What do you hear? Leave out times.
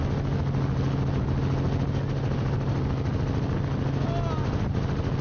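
Helicopter in flight heard close up from the airframe: a steady low engine hum and fast, even rotor beat, with wind rushing over the microphone.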